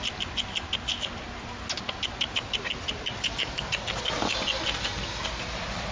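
A squirrel calling a rapid run of short, high chirps, about six a second, with a brief pause about one and a half seconds in. Near the end a door creaks as it swings open.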